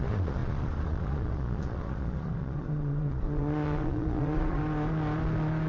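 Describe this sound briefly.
Spec Miata's 1.8-litre four-cylinder engine accelerating hard, its pitch climbing slowly through long pulls, broken a few times where it drops back in pitch at a gear change.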